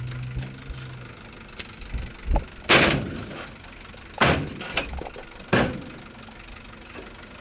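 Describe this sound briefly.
A bus engine idling steadily, with five loud thuds over it.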